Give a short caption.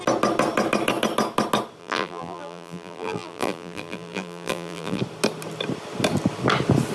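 Workshop tool sounds.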